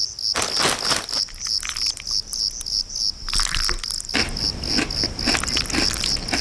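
Crickets chirping steadily, about four to five chirps a second, with scattered crinkles of a chip bag and crunches of potato chips crushed in the hand.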